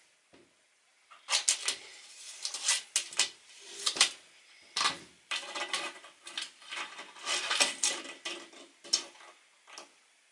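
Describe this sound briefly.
Irregular handling noises: a clear plastic tub and jar knocking and rustling, with metal tweezers tapping and scraping against the plastic, in short clusters of clicks and taps with brief pauses between.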